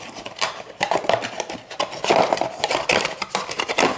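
Hands handling a small cardboard box and its folded cardboard insert: irregular rustling, scraping and light knocks of cardboard, with the crinkle of a small plastic bag being pulled out from inside.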